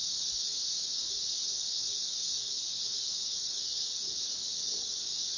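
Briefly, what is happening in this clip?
Steady, loud, high-pitched insect chorus, a continuous shrill hiss with no pauses.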